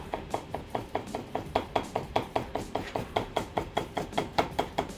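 Chef's knife rapidly julienning ginger on a white plastic cutting board: a steady run of crisp knocks of the blade on the board, about five strokes a second.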